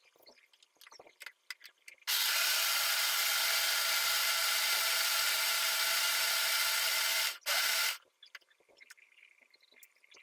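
Electric countertop blender running steadily for about five seconds, blending a jarful of phalsa sharbat, then stopping and giving one short pulse just under a second later. Light clicks and knocks come before and after as the jar is handled on the base.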